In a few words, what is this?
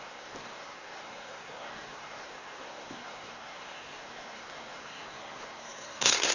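plastic packaging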